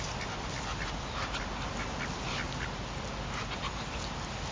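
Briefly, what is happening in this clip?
A flock of Muscovy ducks giving short calls scattered here and there while they forage in grass.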